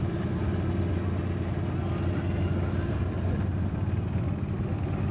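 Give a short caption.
A small vehicle's engine running at a low, even speed as the vehicle rolls slowly along, giving a constant low hum.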